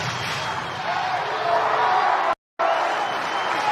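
Ballpark crowd noise: a steady roar of many voices, broken by a split-second cut to silence in the third second.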